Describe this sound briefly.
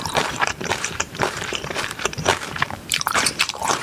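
Close-miked wet chewing mixed with the squish and scrape of a wooden spoon stirring saucy curry rice in a glass bowl: a dense run of small sticky clicks.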